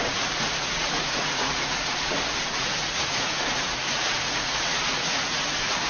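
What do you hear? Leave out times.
Steady hiss of background noise with a faint low hum under it.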